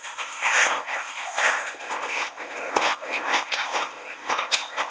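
A big bite into a block of purple flavoured ice coated in milk powder, just under a second in, followed by crunchy chewing of the ice, several crunches a second.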